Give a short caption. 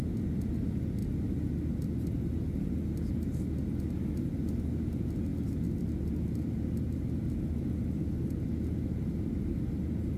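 Steady low rumble of a Boeing 737-800's engines and airflow heard from inside the passenger cabin.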